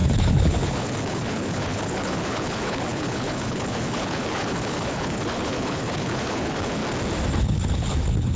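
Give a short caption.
CH-47 Chinook tandem-rotor helicopter hovering, its rotors and turbine engines making a steady noise with a thin high whine. The sound jumps in level and tone several times as one clip cuts to the next.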